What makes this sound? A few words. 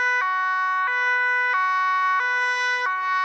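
siren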